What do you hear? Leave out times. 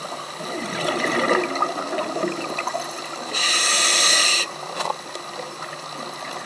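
Scuba diver breathing through a regulator: a stretch of exhaled bubbles.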